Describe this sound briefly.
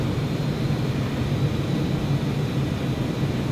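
Steady low mechanical hum with a faint, even high whine above it, unchanging throughout.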